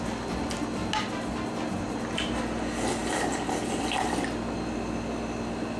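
Close-miked eating sounds from a bowl of rice-cake broth: a spoon clicks against the bowl several times, and wet slurping follows as the broth is drunk straight from the raised bowl.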